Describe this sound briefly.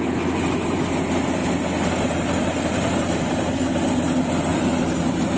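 Engine of a Maxxi Bimo 102 rice combine harvester running steadily, without a break.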